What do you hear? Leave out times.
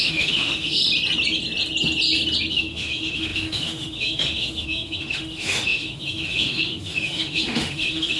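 A flock of baby chicks peeping without pause, many high calls overlapping.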